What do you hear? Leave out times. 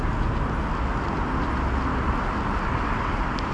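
Steady city street traffic and road noise, heard from a bicycle riding through town.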